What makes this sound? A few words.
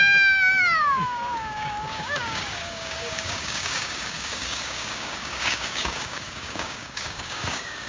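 human voice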